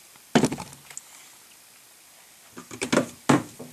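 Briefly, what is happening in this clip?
Hard knocks and thunks of tools and small parts being handled and set down.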